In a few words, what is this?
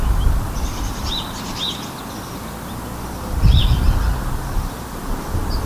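birds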